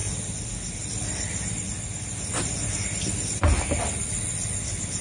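Steady high-pitched insect chorus. A light click comes about two and a half seconds in, and a louder knock about a second later.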